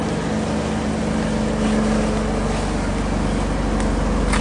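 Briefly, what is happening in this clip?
Steady engine and road rumble of a moving vehicle, heard from inside the cabin.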